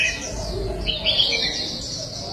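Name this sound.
bulbul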